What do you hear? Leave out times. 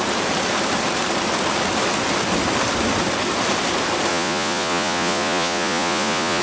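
Heavy rain downpour, a steady even hiss without a break.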